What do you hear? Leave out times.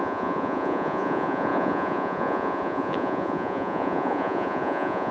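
Double-stack intermodal freight train's well cars rolling steadily across a girder bridge: an even rumble of wheels on rail.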